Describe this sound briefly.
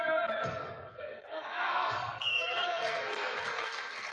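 A volleyball rally in a gymnasium: a few dull thumps of the ball being struck over a crowd and players shouting and cheering, the cheering swelling after the rally ends.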